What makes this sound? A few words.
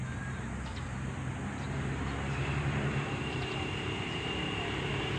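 vehicle engine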